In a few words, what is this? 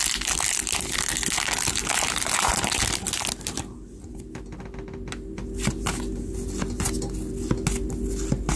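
card pack wrapper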